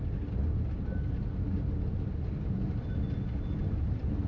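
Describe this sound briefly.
Escalator running: a steady low rumble with a constant hum from the moving steps and drive, unchanged all the way up.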